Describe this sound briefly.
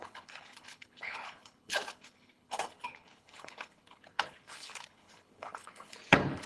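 Cable handling on the back of a solar panel: PV leads and small plastic cable clips tapping, clicking and rustling against the panel's frame and backsheet. Irregular clicks and knocks.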